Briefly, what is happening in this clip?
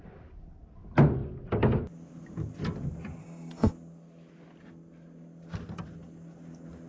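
Boat outboard motor running slowly at idle, a steady low hum, with a series of sharp thunks.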